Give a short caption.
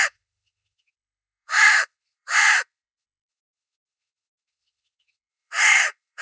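Crow cawing: eighteen harsh caws, first in groups of three and two.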